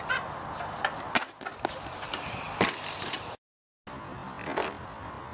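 Trials bike clattering, with several sharp knocks and clacks of the tyres and frame over steady outdoor background noise. The sound drops out to silence for about half a second just past the middle.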